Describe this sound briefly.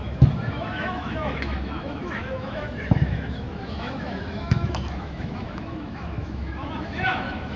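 Voices of players and onlookers calling out across an open-air football pitch, with a few short, sharp knocks.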